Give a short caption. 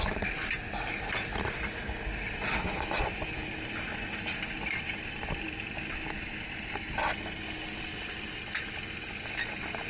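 Chunks of broken concrete clunking as they are thrown from a dump trailer onto a rubble pile.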